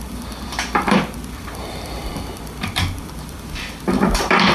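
Loose camshaft bearing caps and a camshaft from a GM 2.0 L LNF cylinder head clinking as they are handled and set down on a countertop. There are a few light clinks about a second in and near three seconds, then the loudest clatter of metal on metal about four and a half seconds in.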